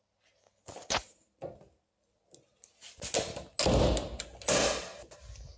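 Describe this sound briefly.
A room door being handled.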